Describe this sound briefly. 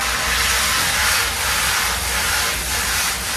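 Shredded potato and radish sizzling in a pan as they are stirred, the little water just added cooking off.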